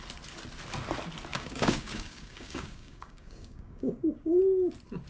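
Cardboard box flaps and plastic packing tape crackling and rustling as the box is pulled open, with sharp crinkles. About four seconds in, a man gives a short, rising-and-falling "oooh" of amazement.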